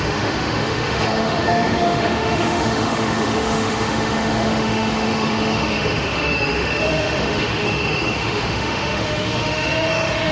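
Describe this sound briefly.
Ford F650 digger derrick truck running steadily.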